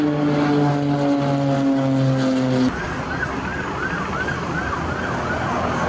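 A light piston propeller plane flies overhead, its engine note steady and slowly falling in pitch as it passes. About two and a half seconds in, the sound cuts off abruptly. Engine noise then continues with a high siren-like tone that rises and falls about two to three times a second.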